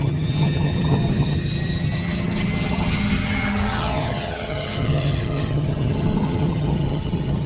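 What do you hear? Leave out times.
Electric brushless motor of a scale RC Van's RV-4 model driving its large propeller at take-off power: a steady whine that climbs slowly in pitch as the model accelerates and lifts off.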